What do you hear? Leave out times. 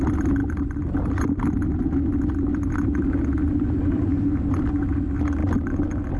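Mountain bike rolling down a rocky trail, heard from a camera on the rider: a loud, steady rumble of knobby tyres and wind on the microphone, broken by frequent short rattles and knocks as the bike goes over rocks.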